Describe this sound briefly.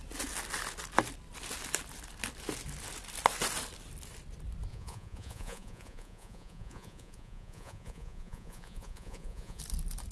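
Thin plastic wrapping crinkling and tearing as a small package is unwrapped by hand.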